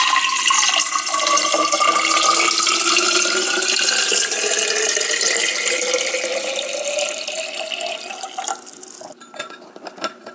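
Water pouring in a thin stream into a stainless-steel insulated water bottle, the ringing pitch inside rising steadily as the bottle fills. The pour stops about eight and a half seconds in, and a few clicks follow as the plastic cap goes on.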